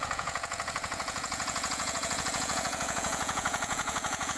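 Engine of a homemade power cultivator running steadily with a rapid, even beat as the machine tills hard ground.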